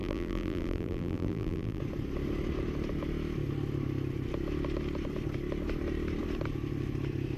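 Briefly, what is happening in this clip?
A 1984 Suzuki DR100's small single-cylinder four-stroke engine is running under way, its revs rising and falling in steps over and over. Scattered knocks and rattles come from the bike bouncing over rough ground.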